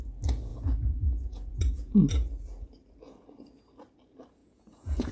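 A person chewing food close to the microphone, with soft repeated mouth sounds and a brief hum about one and a half seconds in. A pause follows, then a louder noise near the end.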